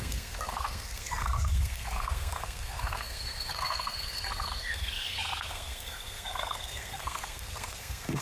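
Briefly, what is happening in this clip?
Wild turkeys calling near the microphone.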